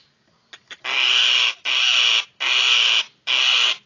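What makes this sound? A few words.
myna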